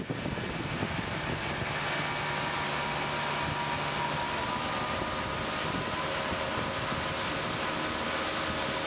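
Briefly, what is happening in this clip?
Tow boat's motor running steadily at speed, with wind on the microphone and the rush of water.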